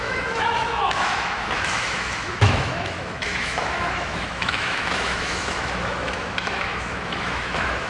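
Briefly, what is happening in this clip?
Ice hockey game in play in an echoing rink: sticks and puck clacking and banging against the boards.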